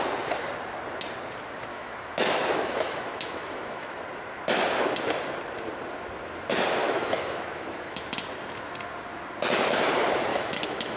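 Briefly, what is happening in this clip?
Fireworks display.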